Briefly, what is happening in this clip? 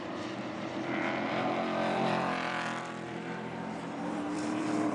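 Pro Truck race trucks' engines running at race speed around the oval. The pitch rises and falls, and the sound swells several times as trucks come past.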